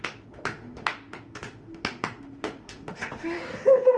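Hands patting and slapping a dog's belly like a drum: a quick string of sharp slaps, about three a second.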